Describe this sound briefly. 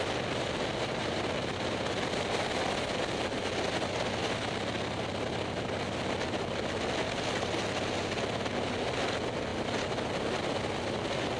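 Motorcycle engine running steadily at cruising speed, heard under a constant rush of wind on the onboard microphone.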